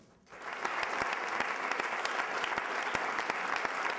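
A large audience applauding. The clapping starts about half a second in and holds steady.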